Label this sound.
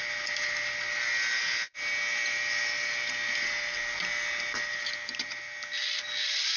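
screwdriver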